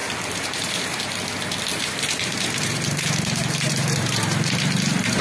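Steady rain falling, heard as a hiss with many small drop ticks. A low hum joins about halfway, and a loud low thump lasting under a second comes near the end.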